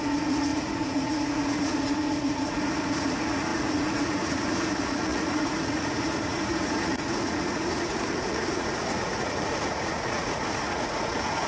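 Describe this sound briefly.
Metal lathe running steadily.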